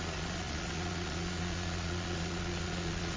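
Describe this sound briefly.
Steady hiss with a constant low electrical hum: the noise floor of footage that has no soundtrack.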